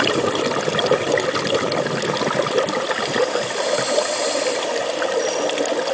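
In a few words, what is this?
water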